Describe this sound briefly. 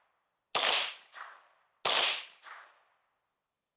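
Unsuppressed Ruger 10/22 .22 rifle firing.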